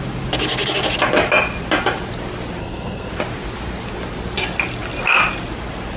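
Ceramic ramekins being handled on a tray: a short scraping rattle about half a second in, a few light knocks, then one sharp clink of dish on dish a little before the end.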